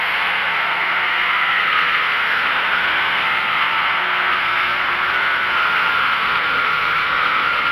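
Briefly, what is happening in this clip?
Porsche 911 (996) Carrera 4's flat-six engine revving briefly, running quietly.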